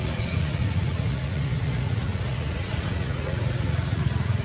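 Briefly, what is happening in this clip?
Steady low rumbling background noise.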